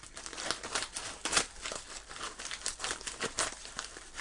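Scissors cutting through a padded paper mailing envelope, the paper crinkling and crackling irregularly as it is cut and handled, with the loudest crackle about one and a half seconds in.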